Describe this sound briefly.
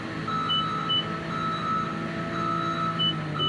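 Wheel loader's diesel engine running, its pitch lifting and settling with the throttle.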